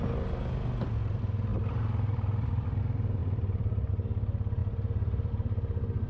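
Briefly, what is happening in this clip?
Snorkeled ATV engine running steadily at low revs while wading through deep water, with water swishing around the machine.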